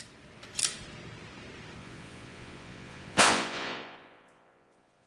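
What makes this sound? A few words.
rifle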